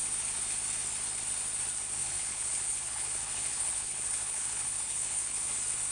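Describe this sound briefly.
Engine-driven band sawmill running steadily with a constant low engine drone.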